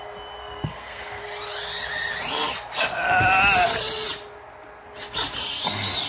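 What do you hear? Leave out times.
Small electric motor and gear train of a 1:24-scale Axial SCX24 RC crawler whining as it is throttled, the pitch rising and falling in spurts.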